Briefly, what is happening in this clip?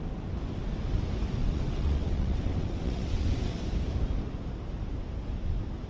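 Ocean surf breaking and washing over the rocks, with wind rumbling on the microphone.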